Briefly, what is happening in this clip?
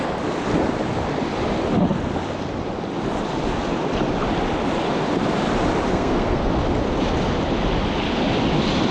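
Whitewater rapids rushing around an inflatable packraft as it is paddled through, a loud steady rush with wind buffeting the microphone.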